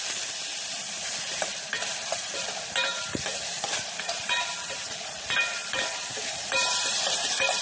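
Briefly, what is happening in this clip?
Chopped tomato and onion sizzling in hot cooking oil in a pot, with a spatula stirring and scraping against the pot.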